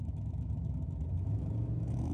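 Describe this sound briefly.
Twin-turbo LS V8 of a Camaro drag car idling and being blipped at the starting line, the pitch rising and falling in short revs.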